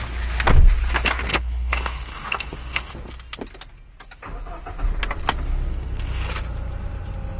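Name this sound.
truck engine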